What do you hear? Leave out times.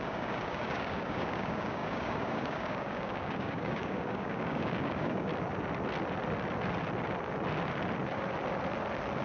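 Motorcycle engine running at riding speed, its pitch rising and falling gently, under heavy wind noise on the microphone.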